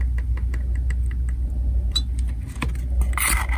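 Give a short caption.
Small clicks, taps and scrapes of hand work on plastic model-kit parts, with three short hissing bursts and a brief run of rapid ticks, over a steady low hum.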